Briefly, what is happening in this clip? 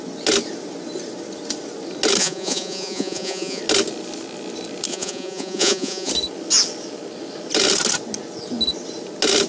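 Camera shutters clicking irregularly, single shots and quick runs of frames, over a faint steady hum.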